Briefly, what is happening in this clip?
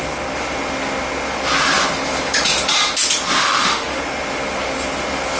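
Precision screwdriver and rusty metal model-aircraft parts clinking and scraping against a stainless steel tray.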